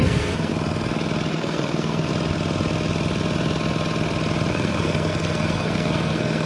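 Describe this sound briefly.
Diesel farm machinery working in a muddy rice field.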